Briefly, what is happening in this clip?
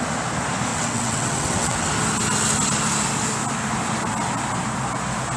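Steady hum of road traffic.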